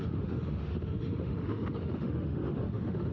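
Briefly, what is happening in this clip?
Steady, loud wind rumble buffeting the microphone of a moving motorbike, with the ride's vehicle noise underneath.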